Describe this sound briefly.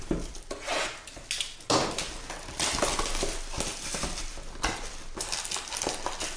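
Clear plastic shrink-wrap being torn off a cardboard trading-card box and crumpled in the hands, an irregular crinkling and crackling, along with the box and packs being handled.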